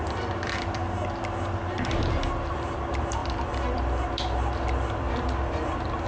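Scattered small plastic clicks and scrapes of a GAN Skewb M Enhanced's corner piece being handled and pried apart, the sharpest click about four seconds in, over a steady low background hum.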